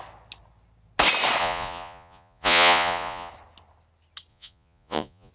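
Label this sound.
pistol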